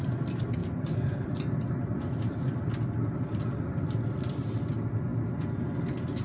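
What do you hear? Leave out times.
A steady low rumble, with scattered light clicks and taps as a seasoned rib roast is lifted and set down on a smoker's wire grate.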